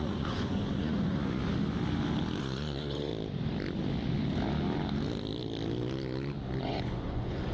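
Several racing quad (ATV) engines revving, their pitches overlapping and rising and falling as they accelerate and ease off.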